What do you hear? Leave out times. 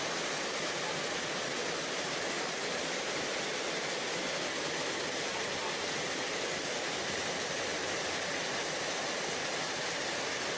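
Heavy rain pouring steadily, an even unbroken hiss.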